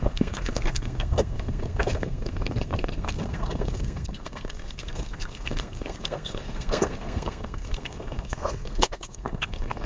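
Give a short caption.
Close-miked eating of spicy mutton curry: chewing, biting and wet mouth sounds, with irregular sharp clicks and crunches.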